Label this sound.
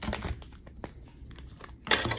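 card pack wrapper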